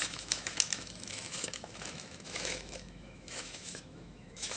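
Newspaper crinkling and rustling in irregular bursts, loudest in the first second.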